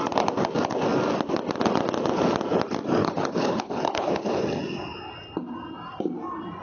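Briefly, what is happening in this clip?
A line of police rifles firing a feu de joie, the celebratory running fire.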